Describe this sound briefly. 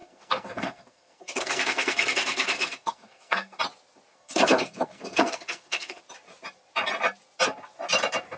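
Bottle hydraulic jack being pumped by hand, its handle strokes giving bursts of rapid clicking and rasping with short pauses between. Its ram is forcing a flat steel bar up between two pipe rollers, bending it.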